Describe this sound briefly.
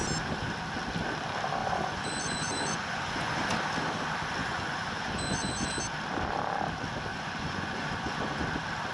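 Steady rush of wind over a bike-mounted action camera's microphone, with tyre and road noise, from a road bike riding at about 24 mph.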